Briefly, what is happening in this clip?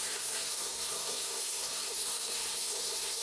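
Homemade aeolipile (Hero's steam engine), a water-filled tin can spinning on its narrowed steam tubes, hissing steadily as steam jets out.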